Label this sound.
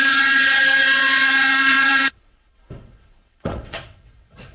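sander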